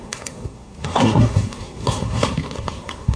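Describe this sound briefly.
A thin metal blade scraping and clicking along the seam of a screwless plastic remote-control case as it is pried at, with a few louder plastic clicks and cracks where the snap-fit halves resist.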